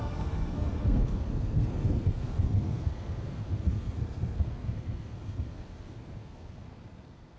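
Rolling thunder over steady rain, the low rumble strongest in the first half, then the whole storm fades out gradually.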